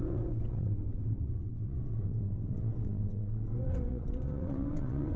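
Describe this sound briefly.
Audi B9 RS4's tuned twin-turbo V6 heard from inside the cabin while driven hard, its note rising and falling with throttle over a steady low road rumble.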